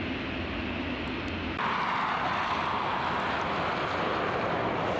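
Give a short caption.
Jet airliner engine noise. First a low steady rumble from airliners on the runway.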